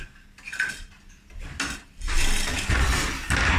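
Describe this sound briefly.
Wooden hand loom being worked.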